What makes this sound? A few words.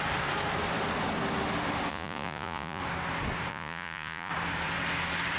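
asphalt paver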